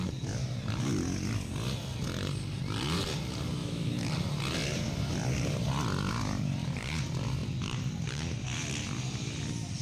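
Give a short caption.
Several motocross dirt bikes racing on a dirt track, their engines revving up and down in pitch over and over as the riders accelerate, shift and take jumps.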